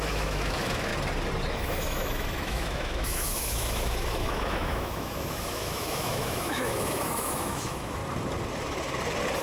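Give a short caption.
Heavy street traffic close around a bicycle: engines of buses, jeepneys, motorcycles and cars running and passing.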